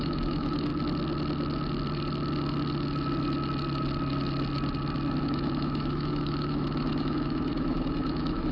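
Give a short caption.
Harley-Davidson V-twin motorcycle engines cruising at a steady highway speed: a constant engine drone mixed with road and wind noise, without revving or gear changes.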